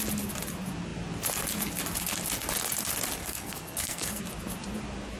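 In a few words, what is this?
fabric rustling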